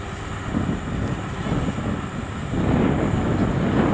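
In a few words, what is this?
combine harvester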